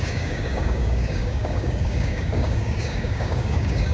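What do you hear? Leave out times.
Double-stack intermodal freight train rolling past: the steady rumble and clatter of well-car wheels on the rails, with some wheel squeal.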